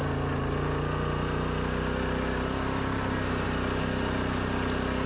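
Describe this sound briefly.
Quad bike engine running steadily under load up a steep, rocky gravel climb, its pitch rising and falling a little.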